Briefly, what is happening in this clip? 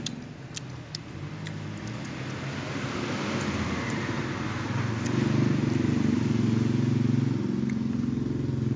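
A motor vehicle passes close by.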